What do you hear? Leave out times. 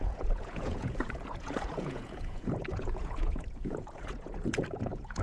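Water sloshing and knocking against a fishing kayak's hull, with scattered sharp clicks.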